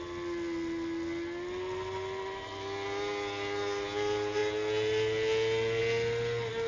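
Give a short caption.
Suzuki GSX-R inline-four sport bike engine heard from onboard, running at high revs under hard acceleration.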